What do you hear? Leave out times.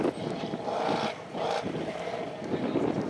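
Off-road buggy's engine revving up and down under load as it drives through loose dirt, with wind buffeting the microphone.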